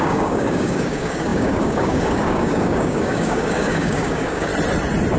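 Steady rushing noise of a passenger train running at speed, heard from on board, with wind buffeting the microphone.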